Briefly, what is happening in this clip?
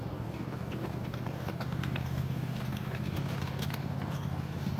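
Ride-on miniature train's motor running steadily as the train carries riders along the track.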